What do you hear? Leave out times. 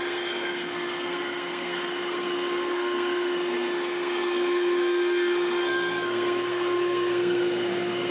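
Portable carpet extraction machine running with its motorized rotary cleaning head on the carpet: a steady vacuum drone with a strong hum.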